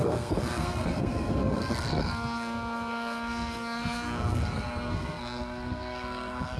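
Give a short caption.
Large-scale radio-controlled model airplane's engine running steadily at low throttle.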